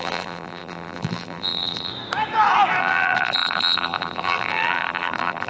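Referee's whistle sounding one long, steady blast, marking full time, with players' voices shouting over it.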